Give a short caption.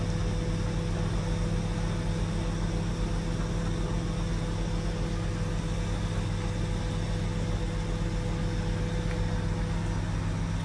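Microwave oven running.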